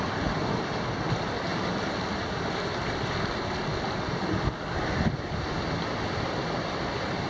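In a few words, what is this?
water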